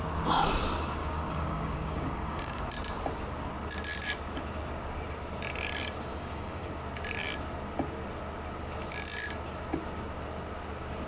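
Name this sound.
screw thread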